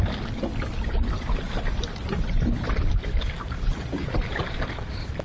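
Water lapping against the hull of a stopped bass boat, with an irregular low rumble and soft thumps on the boat-mounted microphone.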